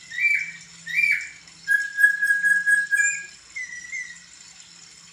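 Poksay (laughingthrush) singing: two short whistled notes that fall away at the end, then one long held whistle, then a few softer notes.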